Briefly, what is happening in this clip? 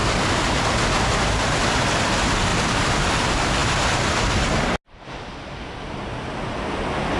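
Loud, steady rushing of a strong, heavy-flowing waterfall.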